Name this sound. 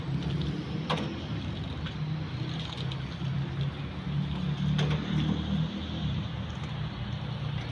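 engine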